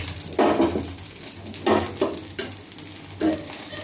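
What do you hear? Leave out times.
Metal ladle and flat spatula scraping and knocking on a hot iron tawa as a dosa cooks, about half a dozen separate strokes, over a faint sizzle of the batter.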